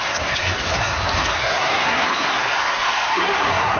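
Live NBA game sound in a packed arena: steady crowd noise over the ball and players' shoes on the hardwood court, with a man's voice shouting near the end.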